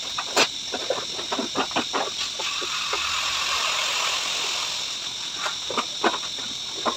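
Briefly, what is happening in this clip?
Irregular clicks, taps and crinkles of a plastic bottle and a jar being handled, over a steady high-pitched hiss.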